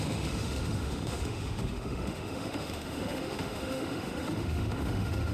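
12-volt Yamaha electric ride-on toy ATV driving along a concrete sidewalk: a steady whine from its motors and gearboxes over the rumble of its plastic wheels on the slabs.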